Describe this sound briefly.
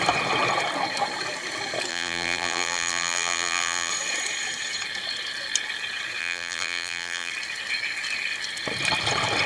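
Underwater recording on a scuba dive.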